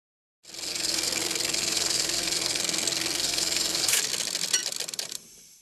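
A small motor running steadily with a constant hum and a fast, fine rattle. It starts abruptly, breaks up into a few clicks about four seconds in, then fades away.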